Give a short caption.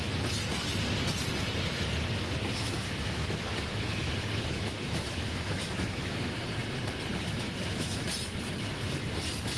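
Freight train of bogie hopper wagons rolling past close by: a steady rumble of steel wheels on rail, with repeated clicking and clatter as the wheels cross rail joints.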